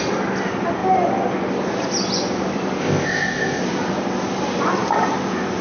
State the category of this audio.
Soundscapes > Urban